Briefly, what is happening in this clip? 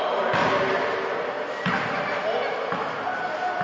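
Indoor basketball game.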